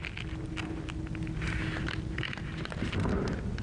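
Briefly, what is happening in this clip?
Crackling, rustling and scattered clicks as an adhesive-backed closed-cell foam gasket strip is peeled from its backing and pressed by hand into the inner channel of a plastic septic tank riser lid.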